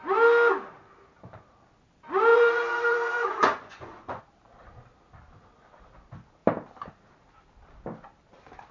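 The twin tiny propeller motors of a lightweight RC plane, blipped briefly and then run at full throttle with a steady whine for about a second and a half before cutting off suddenly. The two motors can be heard running at slightly different pitches, as in differential-thrust steering. A few light clicks and knocks follow.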